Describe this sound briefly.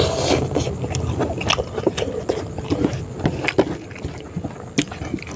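Close-up eating sounds: biting into a chicken leg and chewing, with many sharp wet smacks and clicks, and fingers mixing rice on a plate.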